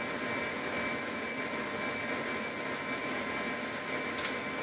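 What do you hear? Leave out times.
Radio receiver static: a steady hiss with several faint constant whistle tones running through it, broken by occasional sharp crackles.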